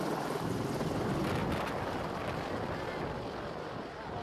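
AH-64 Apache attack helicopter passing low, its rotor blades beating rapidly, loudest about one and a half seconds in and then fading as it flies away.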